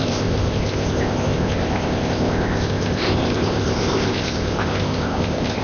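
Indoor fountain splashing steadily into its basin.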